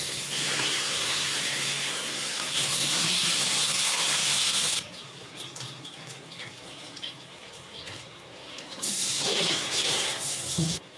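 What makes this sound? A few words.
tap water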